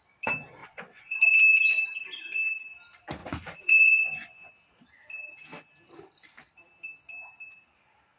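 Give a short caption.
A new cattle bell on a calf's neck ringing on and off, jingling again and again as it is fastened and the calf moves. There are a few soft knocks in between.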